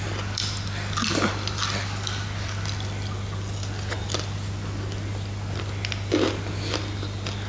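A person chewing a mouthful of grilled meat, with a few short wet clicks and smacks, loudest about half a second in, just after a second, and again near the end. A steady low hum lies underneath.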